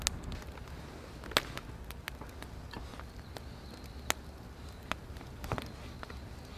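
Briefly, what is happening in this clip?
Wood campfire crackling, with sharp irregular pops scattered throughout over a low steady rumble.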